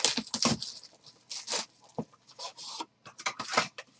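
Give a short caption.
The plastic wrap and cardboard of a 2020-21 Panini Absolute basketball card box being torn open, and its foil card packs handled. The sound comes as irregular spells of tearing and crinkling, with short silent gaps between them.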